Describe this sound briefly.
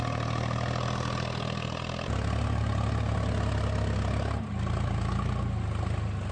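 Sonalika DI-745 III tractor's diesel engine running steadily while pulling a cultivator through a field.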